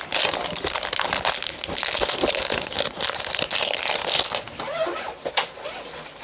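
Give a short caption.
Foil wrapper of a Pokémon Guardians Rising booster pack crinkling loudly as it is handled and opened right at the microphone.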